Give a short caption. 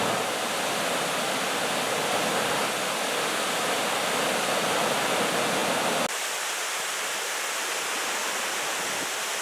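Water pouring over a stone dam's spillway into the pool below, a steady rush of falling water.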